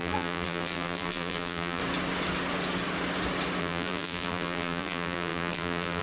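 Lantern softbox being handled: the fabric rustles and its rods click and tap against each other in scattered knocks, over a steady hum.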